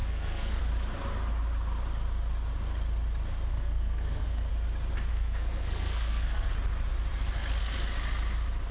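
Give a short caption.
Steady low rumble of a car idling, heard from inside the cabin while it stands at a junction. Other cars pass in front a few times, each a brief swell of road noise.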